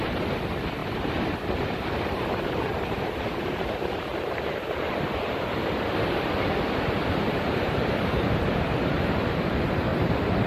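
Surf washing onto the beach in a steady rush of noise, with wind buffeting the phone's microphone as a low, fluttering rumble.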